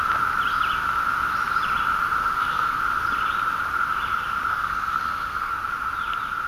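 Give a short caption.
Chorus of 17-year periodical cicadas (Magicicada, Brood II) in woodland: a steady, even drone, with a few faint short chirps above it.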